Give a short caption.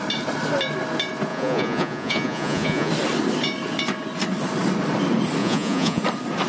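Steam tank locomotive working a short passenger train, its steam exhaust over the rumble of the coaches on the rails.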